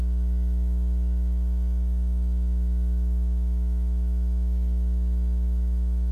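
Steady electrical mains hum in the recording, a low drone with a row of evenly spaced higher tones above it and no other sound.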